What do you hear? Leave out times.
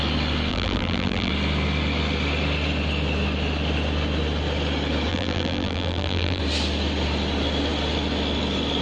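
WCAM-3 electric locomotive running with its blower motors on: a steady low hum with several constant tones.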